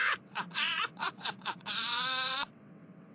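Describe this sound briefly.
A person laughing.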